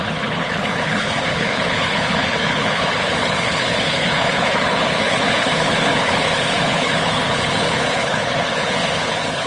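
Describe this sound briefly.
Steady hum of the John Deere S790 combine heard inside the cab while harvesting, with a few steady tones.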